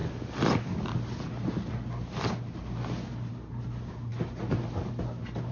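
Soft rustling and handling noises, with a couple of louder rustles about a second and two and a half seconds in, over a faint low hum.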